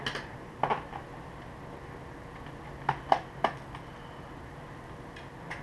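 A handful of light, scattered clicks and taps from a screwdriver and the laptop's plastic panels being handled during disassembly, over a faint steady hum of room noise.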